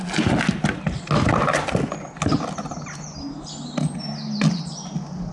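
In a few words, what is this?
unicycle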